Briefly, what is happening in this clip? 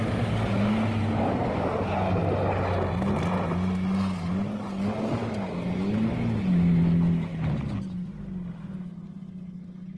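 Mercedes Sprinter 315 CDI van's four-cylinder diesel engine revving up and down again and again as the van is drifted on snow.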